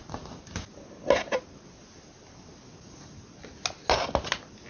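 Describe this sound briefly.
Washi tape torn into small pieces and pressed onto a notebook page, with sharp ticks of metal tweezers and short paper rustles.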